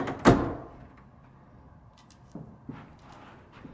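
A single sharp thump about half a second in, then a few faint knocks and taps, from a person moving about and handling the cardboard-and-wood target stand.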